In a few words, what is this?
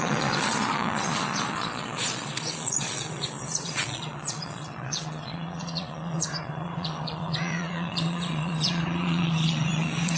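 bird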